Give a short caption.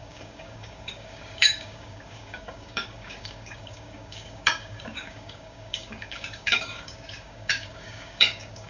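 Spoons and forks clinking and scraping against ceramic plates and bowls as several people eat, a scatter of sharp clicks over a steady low hum.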